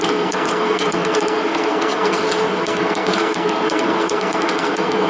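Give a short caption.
Light metallic clicks and clinks of sheet-steel stove parts and a small chain being handled on a steel workbench, over a faint steady hum.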